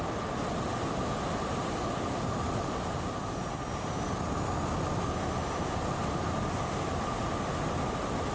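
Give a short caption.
Single-engine propeller plane in flight, its piston engine and propeller droning steadily with a constant high whine, mixed with heavy rushing wind on the microphone.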